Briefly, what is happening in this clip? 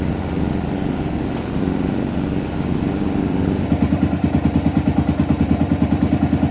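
Yamaha motorcycle engine idling steadily on its stand during an automatic warm-up.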